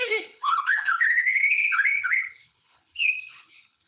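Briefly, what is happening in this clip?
White-rumped shama singing.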